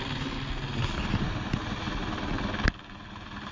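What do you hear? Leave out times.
Helicopter hovering overhead on a longline lift, its rotor and turbine giving a steady fast low beat.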